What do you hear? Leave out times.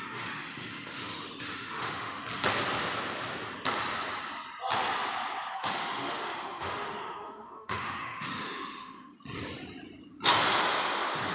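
Basketball dribbled and bouncing on a hardwood gym floor, with shots striking the backboard and rim. The thuds come irregularly, sometimes in quick runs, each echoing in the large hall.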